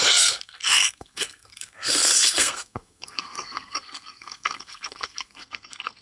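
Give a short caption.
Close-up, wet chewing and mouth smacking of a juicy steamed pork momo (dumpling), as a stream of small clicks.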